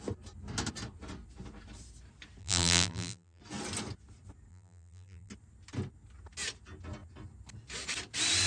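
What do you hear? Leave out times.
Power drill running in four separate bursts.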